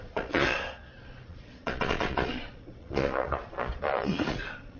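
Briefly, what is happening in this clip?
A person working out with a 45-pound weight plate.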